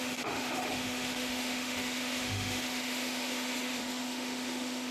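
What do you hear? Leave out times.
Onion, capsicum, tomato and chilli sizzling in hot oil in a non-stick wok as they are stirred with a wooden spatula.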